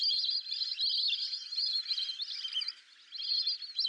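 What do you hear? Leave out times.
A flock of lesser whistling ducks calling, many shrill whistles overlapping in a dense chorus.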